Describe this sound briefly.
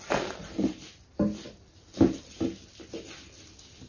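Bubble wrap around a boxed figure crinkling and rustling as hands handle it.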